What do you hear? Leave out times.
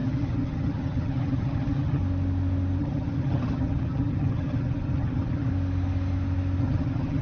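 Interior of a single-deck bus cruising at steady speed: a constant low drone from the drivetrain and road, heard through the cabin.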